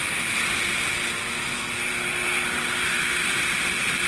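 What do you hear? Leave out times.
Jet ski engine running at high revs.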